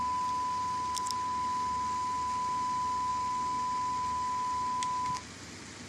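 Steady 1 kHz sine test tone, the usual reference signal for driving and calibrating VU meters, holding one pitch and then cutting off suddenly about five seconds in. A few faint clicks come near the start and just before it stops.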